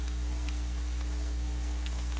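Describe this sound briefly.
Steady low electrical hum with a few faint, irregular clicks and taps from paper petals being handled and fitted together.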